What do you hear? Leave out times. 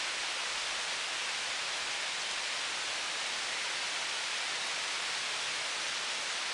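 Heavy downpour: a steady hiss of rain pouring onto woodland.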